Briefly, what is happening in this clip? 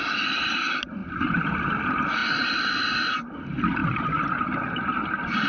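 A diver breathing underwater.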